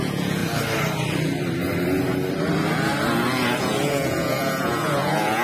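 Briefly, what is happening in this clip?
Several small dirt-bike engines running together, their pitch rising and falling as the riders rev through the turns.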